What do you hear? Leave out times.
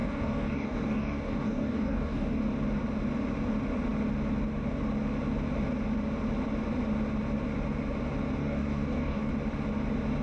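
Cessna 152's four-cylinder Lycoming O-235 engine and propeller running steadily in flight, a constant drone heard inside the cockpit.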